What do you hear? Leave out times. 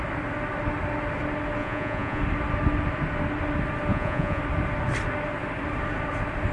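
Steady hum of a ship's machinery: a constant pitched drone over an even rumbling noise, with a couple of faint clicks.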